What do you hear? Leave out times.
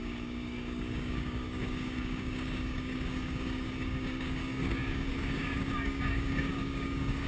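Sport motorcycle engine pulling away from low speed.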